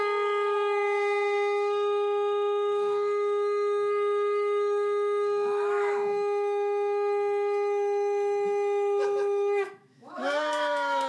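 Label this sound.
shofar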